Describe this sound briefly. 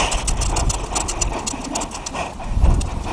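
A bicycle rolling along a paved lane, its frame and mounted camera rattling in quick, irregular clicks.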